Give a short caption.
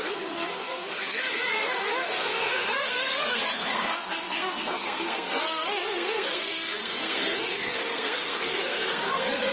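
Several nitro-powered RC cars racing together, their small two-stroke glow engines revving up and down over and over, pitches rising and falling and overlapping.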